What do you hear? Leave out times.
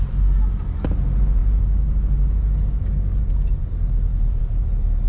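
Car on the move, heard from inside: a loud, steady low rumble of road and engine noise.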